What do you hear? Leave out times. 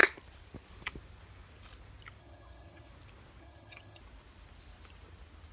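Someone chewing a bite of green dâu da (Baccaurea) fruit.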